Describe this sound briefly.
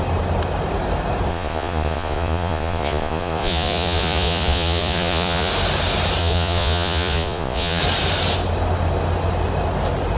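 Spray gun atomizing solvent basecoat onto a truck bedside.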